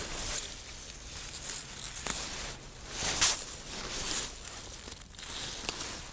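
Wild garlic plants rustling as flower stalks are pulled and torn off by hand, with several short tearing swells, the loudest about three seconds in.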